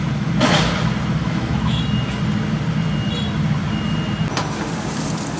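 Steady low rumble of a motor vehicle running nearby, with a few short high beeps around the middle and two brief hissing bursts, one just after the start and one near the end.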